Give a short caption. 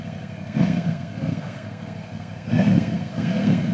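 Off-road motorcycle engine ticking over at low revs.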